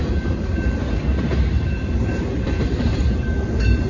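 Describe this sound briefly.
Intermodal freight train's flatcars, loaded with trailers and containers, rolling past at a railroad crossing: a steady rumble with scattered clicks of wheels over the rail, and a thin steady high tone through most of it.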